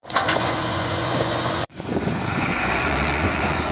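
Dump truck's diesel engine running as its raised tipper bed unloads a load of stone, with the rocks clattering down onto the pile. The sound cuts out for an instant a little under two seconds in, then carries on.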